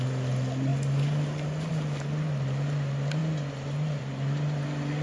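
Off-road vehicle's engine running steadily under load as it drives through a river, its pitch wavering slightly, with water splashing around it.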